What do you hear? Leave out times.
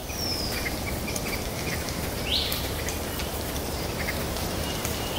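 Outdoor ambience.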